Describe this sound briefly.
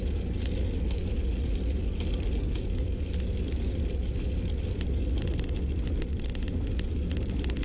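Steady low wind rumble buffeting the microphone of a camera riding along on a moving bicycle, with a few faint ticks and rattles now and then.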